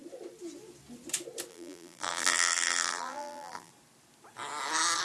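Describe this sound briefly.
A pet crow giving three loud, harsh calls.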